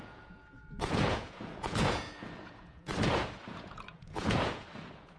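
Diamondback DB15 AR-15 rifle firing 5.56 rounds: four loud shots about a second apart, each with a trailing echo, then a quieter crack near the end.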